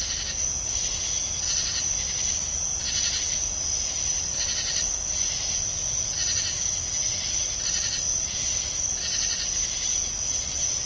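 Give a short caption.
Night insect chorus: a steady high-pitched trill.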